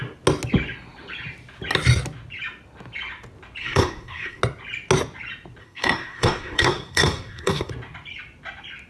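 A spoon stirs thick, foamy slime made with shaving foam in a bowl: a run of sharp clicks and squishy pops, coming quickest from about six seconds in.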